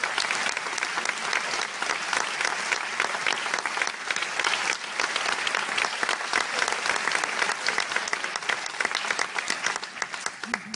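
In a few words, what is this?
audience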